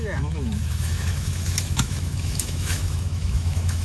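Dry brush and fine-mesh netting rustling, with a few sharp twig snaps and clicks about halfway through as the net is laid around a pile of cut branches, over a steady low rumble. A brief voice sounds near the start.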